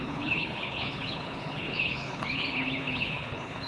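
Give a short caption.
Woodland songbirds chirping and singing, many short calls and trills overlapping throughout, over a low drone that comes and goes in the background.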